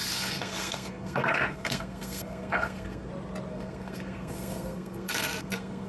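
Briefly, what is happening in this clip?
Handling of a padded paper mailer and a metal lapel pin on a wooden desk.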